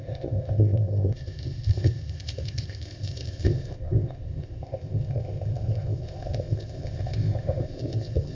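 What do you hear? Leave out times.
Muffled underwater sound picked up by a submerged camera: a heavy low rumble of water with bubbling and gurgling crackles.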